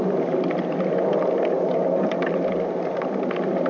Grybeliai, Lithuania, tiny tiny ice
contact microphones on the list of very tiny ice...in the begining you can hear a plane flying above...